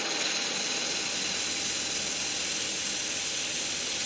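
xTool MetalFab handheld laser welder running a bead on 1/8-inch aluminum with filler wire feeding: a steady, even hiss with a fine crackle, starting just as the weld begins.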